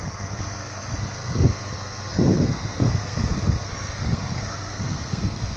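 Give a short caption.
Steady idling hum of trains standing at the station platform, with wind buffeting the microphone in uneven low gusts.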